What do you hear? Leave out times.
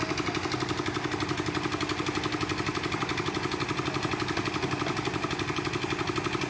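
Engine of a drum concrete mixer running steadily, a continuous even engine note with no breaks.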